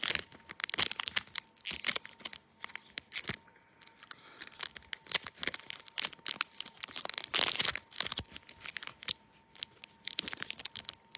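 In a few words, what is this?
card wrapper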